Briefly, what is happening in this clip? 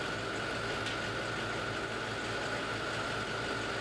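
Police trucks and vans idling with a steady engine hum, with voices in the background.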